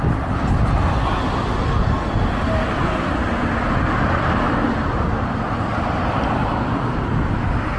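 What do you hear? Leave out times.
Road traffic on a city street: cars passing close by.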